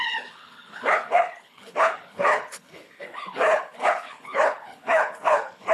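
Excited springer spaniels barking at play in a quick irregular string of about ten short sharp barks, opening with a brief high whine-like call.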